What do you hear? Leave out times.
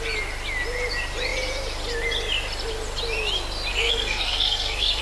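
Dawn chorus of many songbirds: overlapping high chirps and trills throughout.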